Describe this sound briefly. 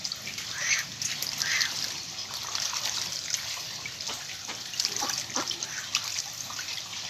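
Domestic ducks dabbling with their bills in shallow water, making faint dribbling and dripping sounds and small splashes, with occasional quiet duck calls.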